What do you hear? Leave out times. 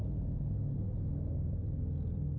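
Road traffic on the highway bridge overhead: a steady low rumble of tyres and engines heard from beneath the concrete deck.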